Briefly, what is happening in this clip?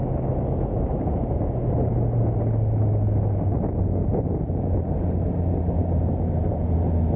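Honda CB650F's inline-four engine running on the road, its note rising and falling with the throttle through the bends, over steady wind rush on the microphone.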